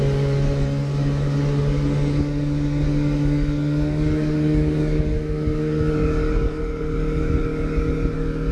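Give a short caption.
Small outboard motor running steadily at cruising speed, driving a small boat across a lake, its engine note holding even throughout.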